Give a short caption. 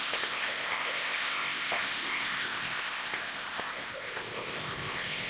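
Chili-marinated cuttlefish sizzling steadily in hot oil as it is stir-fried over high heat, turned continuously with a wooden spatula that gives a few light clicks against the pan.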